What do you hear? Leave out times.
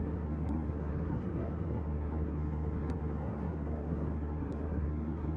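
Steady in-flight cabin noise inside an Airbus A319: the constant roar of its CFM56-5B5 jet engines and the airflow around the fuselage.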